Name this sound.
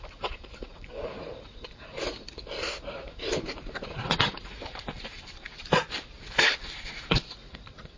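noodle slurping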